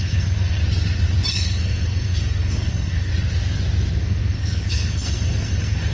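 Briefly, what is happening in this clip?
Loaded covered hopper cars of a freight train rolling past close by with a steady low rumble.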